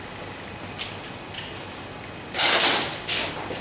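Low room tone for about two and a half seconds, then a loud, short scraping noise close to the microphone, followed by a second, weaker one under a second later.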